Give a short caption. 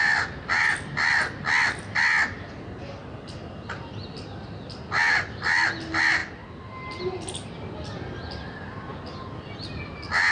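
A crow cawing over and over in runs of three to five short, loud caws.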